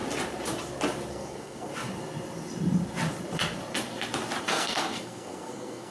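Fabric pop-up play cube rustling, with sharp clicks and snaps as kittens bat at it and scramble in and around it. The loudest snaps come about halfway through and again a second later.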